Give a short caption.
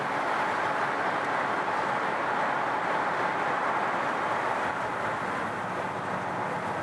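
Steady road noise of a car driving at highway speed, heard from inside the cabin: tyre roar and engine mixed with passing traffic.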